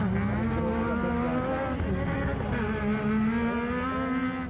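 Several side-by-side UTV engines revving as they race on a dirt track, overlapping engine notes rising and falling in pitch with the throttle; the loudest note dips near the end.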